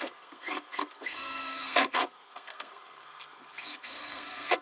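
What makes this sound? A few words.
drill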